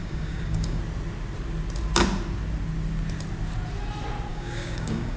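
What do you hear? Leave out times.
Computer mouse clicking at irregular intervals.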